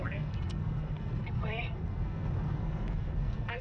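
Steady low road and engine rumble heard inside a moving car's cabin, with a few short vocal sounds from a voice over it.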